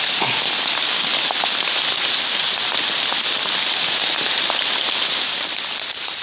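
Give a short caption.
Light rain falling on wet forest leaf litter: a steady hiss with many scattered, close drop ticks.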